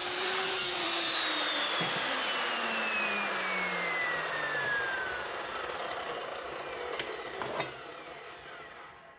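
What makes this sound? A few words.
chop saw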